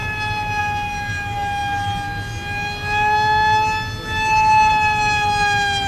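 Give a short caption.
Electric R/C pusher jet in fast flight.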